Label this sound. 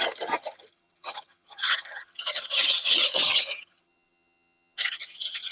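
plastic bag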